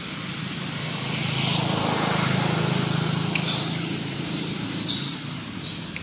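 A motor vehicle passing by: a low engine rumble that swells and then fades over a few seconds. A few sharp clicks come near the middle and later, the loudest about four and a half seconds in.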